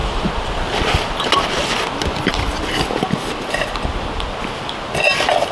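Metal camping cookware being handled: a sharp clink about one and a half seconds in as the lid comes off the cook pot, a few lighter taps, then more clinks and cloth rustling about five seconds in as a cloth sack is pulled out of the pot.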